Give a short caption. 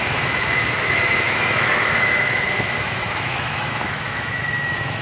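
Steady low hum under an even hiss.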